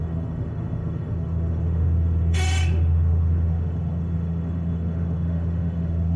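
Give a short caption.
ThyssenKrupp Signa4 hydraulic elevator car descending with a steady low hum.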